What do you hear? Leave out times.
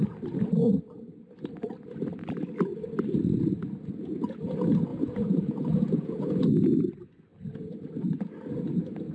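Water sloshing and gurgling, heard muffled by a camera under water, with nearly all the sound low and dull.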